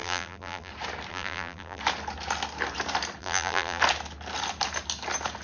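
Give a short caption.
Hands working keys into a small leather handbag with a metal chain strap, giving scattered light clicks, metal clinks and leather rustles.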